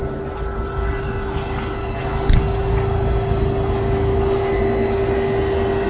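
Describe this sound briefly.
A steady mechanical drone holding one unchanging pitch over a low rumble.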